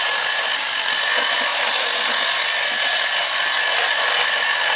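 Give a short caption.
Corded three-head rotary electric shaver running with a steady whine as it is worked through a long, six-month beard, with a few sharp clicks along the way.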